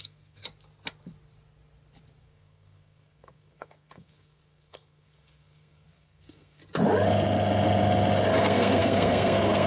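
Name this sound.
lathe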